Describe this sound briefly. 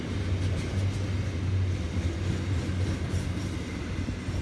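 Freight train's container wagons rolling past close by, a steady rumble of wheels on rail with a clickety-clack of wheels over rail joints here and there.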